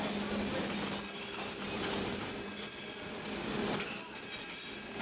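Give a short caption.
Railroad car wheels running on steel rail: a steady high-pitched flange squeal rings over the rolling rumble of the moving train.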